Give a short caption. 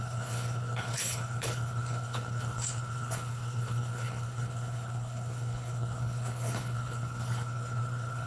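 Steady electrical hum in a machine shop, with a few light metallic clicks and clinks over it.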